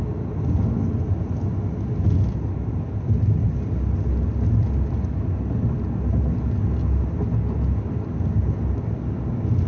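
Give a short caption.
Steady low rumble of road, tyre and wind noise inside a car cabin driving at highway speed.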